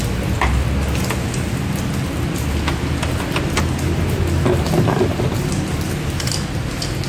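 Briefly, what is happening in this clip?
Scattered sharp clicks and light scraping as a flat-head screwdriver pries plastic push clips out of a car's plastic wheel-well splash shield, over a steady low hum.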